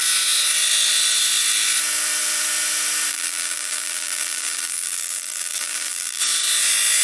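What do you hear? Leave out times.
Belt grinder running as a forged wrought iron san mai knife blade is ground on its abrasive belt before heat treatment: a steady grinding hiss over the motor's hum.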